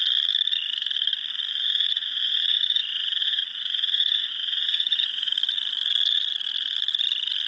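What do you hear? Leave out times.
A dense spring chorus of frogs calling, many overlapping rising trills repeating without pause.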